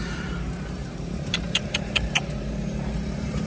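A Toyota Corolla's engine idling with a steady low hum, and a quick run of five or six light plastic clicks a little under one and a half seconds in as the loose centre dashboard panel and head unit are handled.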